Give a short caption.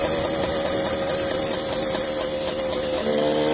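Two-stroke YD100 bicycle engine kit running under a rider.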